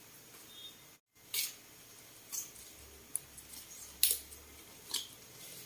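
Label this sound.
pandan leaves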